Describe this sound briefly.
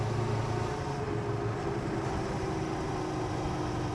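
Mash B-Side sidecar motorcycle's engine running steadily on the move.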